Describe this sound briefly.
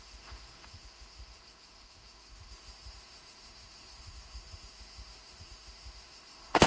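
Crickets chirping steadily.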